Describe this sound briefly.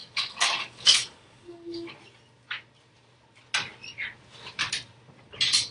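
Paper and double-sided tape being handled at desks: irregular short, scratchy rustles and tears, coming in quick clusters with brief gaps between.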